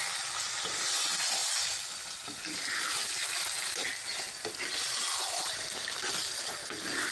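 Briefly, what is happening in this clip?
Lauki (bottle gourd) in thick masala sizzling and frying in an iron kadhai while a spatula stirs it, with irregular sharp scrapes and knocks of the spatula against the pan.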